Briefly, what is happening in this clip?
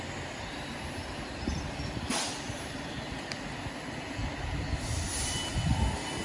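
Avanti West Coast Class 390 Pendolino electric train at a platform, just drawn to a stand, with a low steady rumble.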